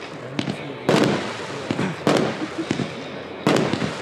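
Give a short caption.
A Jorge Pterodaktyl 121-shot fireworks cake of mixed 20 to 48 mm calibres firing shot after shot.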